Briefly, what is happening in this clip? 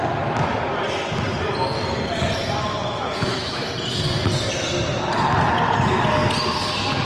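Basketball bouncing on a hardwood gym floor during a game, mixed with players' voices calling out, all echoing in the large gym.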